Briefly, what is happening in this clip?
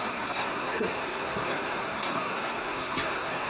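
Irregular light metallic clicks and taps, about ten in all, from an angle grinder body and its steel angle brackets being handled and adjusted against a stainless steel pot, over a faint steady hiss.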